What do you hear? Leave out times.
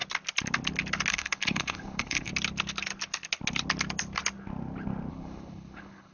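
Typing.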